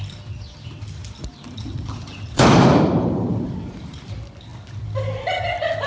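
A single .45-calibre gunshot, a sharp crack about two and a half seconds in, echoing off the walls of a metal-sided indoor arena and dying away over more than a second.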